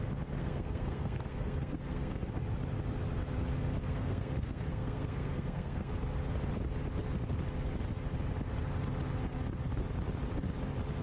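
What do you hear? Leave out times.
Bass boat's outboard motor running steadily at cruising speed, its hum overlaid by heavy wind buffeting on the microphone.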